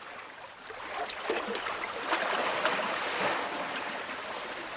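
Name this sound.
ambience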